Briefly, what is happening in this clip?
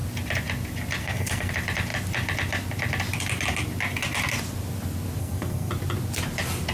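Computer keyboard typing in quick runs of keystrokes.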